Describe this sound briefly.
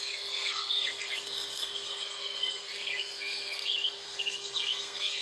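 Many small birds chirping and trilling at once, short high chirps overlapping without pause, over a steady hum.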